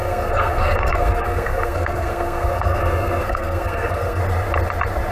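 John Deere tractor engine running steadily under way, heard from inside the cab, a deep drone with a steady hum above it. Short clicks and rattles cut through it around a second in and again near the end.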